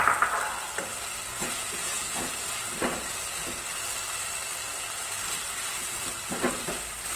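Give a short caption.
Tomato-onion mixture sizzling steadily in a pan while a wooden spatula stirs it, scraping and knocking against the pan now and then.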